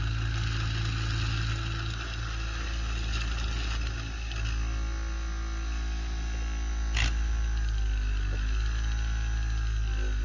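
A steady low electric hum, with a hiss that fades out around the middle, and one sharp click about six and a half seconds in.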